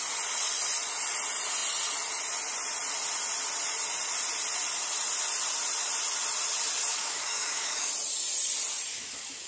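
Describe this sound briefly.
Hair dryer running steadily on a loud, even rush of air, blowing onto a graphics card to soften hardened thermal paste so it can be wiped off.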